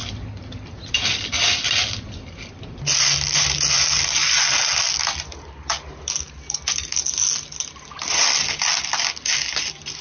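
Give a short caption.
Dried chickpeas and white beans rattling and clicking against a metal tray as they are picked over by hand.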